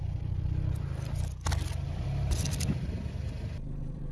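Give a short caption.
A car engine idles with a low steady rumble while the tyre rolls over plastic sauce cups and other objects on asphalt, crushing them with crackles, cracks and snaps.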